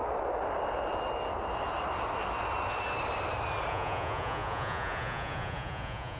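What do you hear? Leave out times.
Jet airliner taking off: a steady engine roar.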